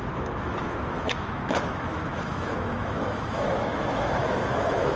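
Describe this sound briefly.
Skateboard wheels rolling on rough asphalt.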